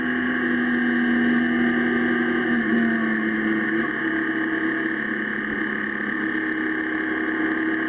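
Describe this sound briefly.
Motorcycle engine running on the road, its note shifting up and down several times with throttle and gear changes, over a steady rush of wind.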